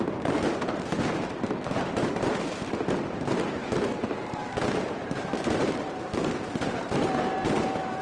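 Fireworks going off overhead in a dense, continuous run of bangs and crackles. A steady high tone sounds over them near the end.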